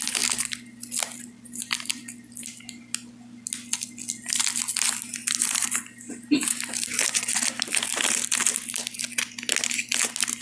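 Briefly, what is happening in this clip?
Packaging being worked open by hand: irregular crinkling, crunching and tearing, in quick bursts with short pauses, as parts of a model train car are pried out.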